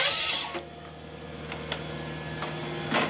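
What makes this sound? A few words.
tree harvester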